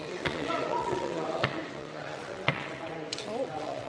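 A few sharp knocks on a service counter, about a second apart, as items are handled and put down on it, with voices talking.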